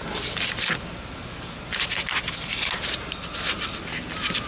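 Thin plastic film crinkling and rustling as hands press clay into a mould beneath it, in scattered faint crackles and clicks.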